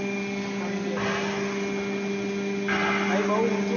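Steady low machine hum made of two tones, one an octave above the other, with two short bursts of hiss-like noise about half a second in and again near the end.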